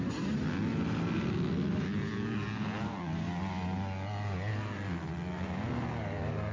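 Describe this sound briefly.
Several 250-class motocross dirt bike engines racing, revving up and dropping off again and again as riders shift and hit the throttle, their rising and falling pitches overlapping.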